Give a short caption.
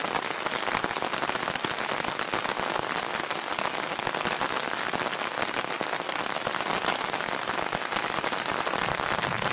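Heavy rain falling steadily on a nylon camping tarp overhead, a dense, even hiss.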